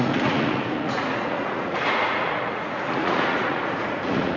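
Rink noise during an ice hockey game: a steady din with several thuds about a second apart.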